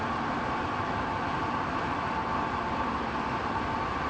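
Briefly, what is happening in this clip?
Santiago Metro NS16 train running between stations, heard from inside the driver's cab: a steady, even running noise with a steady whine.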